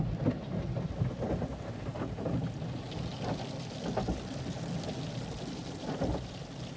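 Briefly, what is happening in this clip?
Car wash water spray and foam pouring and drumming on a car's windshield and roof, heard from inside the car as a steady rain-like rush over a low rumble.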